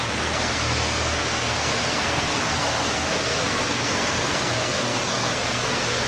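A steady, even hiss at a constant level, with no distinct events.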